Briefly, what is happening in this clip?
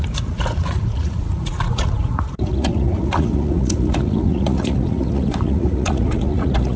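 Hoe chopping and scraping into wet mud, with irregular sharp strikes and the squelch and slosh of muddy water as the soil is dug and pulled out by hand.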